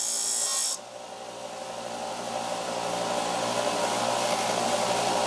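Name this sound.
disc sander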